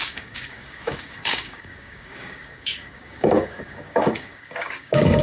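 Scattered small clicks and taps of shellfish shells and a small utensil being handled on a plate as the meat is picked out by hand. A louder, busier stretch of handling noise starts about five seconds in.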